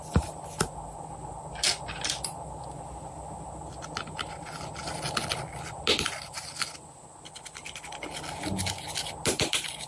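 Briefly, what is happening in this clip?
Metal spatula tool scraping pressed eyeshadow out of palette pans, with scratching and clusters of sharp clicks and taps as the metal hits the palette and the glass tray.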